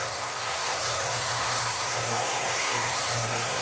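Festool Rotex RO 90 sander running in eccentric (random-orbit) mode with a 180-grit disc on the round pad, sanding a wooden chair frame for a final smoothing pass. It gives a steady whir and hiss that holds even throughout.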